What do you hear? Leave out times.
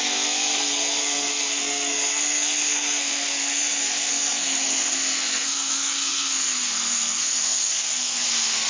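Pulling tractor 'Rocket Science' running flat out as it drags the weight-transfer sled down the track.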